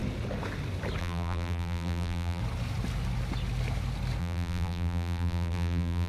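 Fountain jets splashing steadily into a shallow basin, with a dog sloshing as it wades through the water; a low steady hum runs underneath.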